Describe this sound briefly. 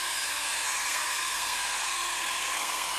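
8-inch orbital sander running steadily against body filler: a continuous gritty hiss with a whine that wavers slightly in pitch.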